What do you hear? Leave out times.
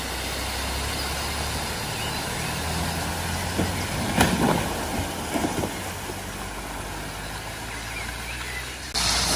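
Car engine running as an estate car wades through a flooded ford, water splashing around its wheels.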